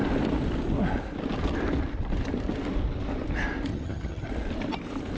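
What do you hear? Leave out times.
Mountain bike descending a dirt single-track trail at speed: wind buffeting the body-mounted camera's microphone over the rush of tyres on dirt.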